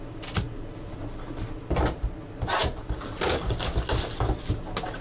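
Trading cards and cardboard card boxes being handled on a tabletop: a string of short rustles, slides and taps, the loudest about three and a half seconds in.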